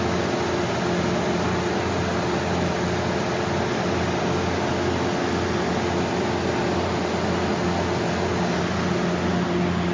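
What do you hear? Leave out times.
Multiquip DCA150 portable diesel generator running steadily under load at about 1800 rpm, a loud, even engine drone with a steady hum.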